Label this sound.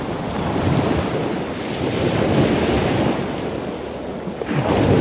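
ocean surf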